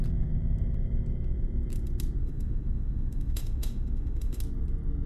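Low, steady droning rumble, with scattered sharp clicks from a smartphone being handled.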